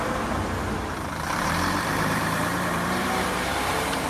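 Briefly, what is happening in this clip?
Diesel bus engines.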